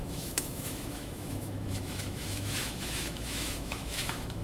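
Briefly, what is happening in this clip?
Soft rustling of cloth as a long dress is pulled down and stepped out of.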